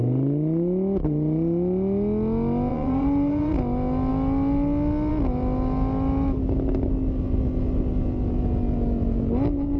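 Car engine accelerating hard through the gears: the revs climb, drop back at each of three gear changes and climb again, then hold at a steady high pitch.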